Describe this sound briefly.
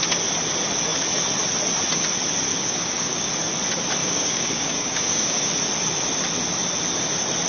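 Oxyacetylene torch flame hissing steadily as it heats a 3/8-inch aluminum rod to anneal it. A few faint clicks come through the hiss.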